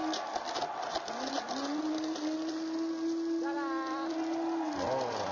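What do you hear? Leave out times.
Blendtec blender motor running in short runs, its pitch climbing each time it spins up.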